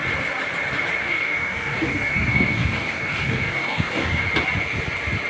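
Steady hum of workshop machinery with a constant high whine, and a few light metallic clicks and knocks as a steel mould block is handled on a metal bench.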